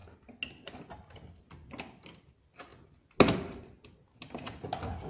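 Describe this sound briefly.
Close-up handling noise of rewiring a washing machine's control panel: irregular clicks, knocks and scraping as wires and spade crimp terminals are worked with pliers against the plastic panel.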